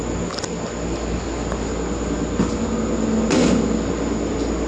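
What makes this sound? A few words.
cooler lid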